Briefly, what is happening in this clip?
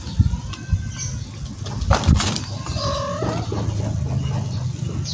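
Kittens scuffling as they play-fight on gravelly ground: scratchy rustles and scattered light knocks.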